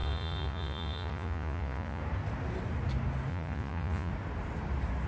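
Steady low rumble of outdoor traffic and parking-lot ambience. A brief thin high tone sounds for about a second shortly after the start.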